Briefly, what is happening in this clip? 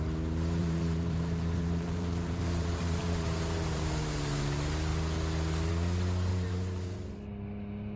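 An off-road vehicle's engine running under changing throttle.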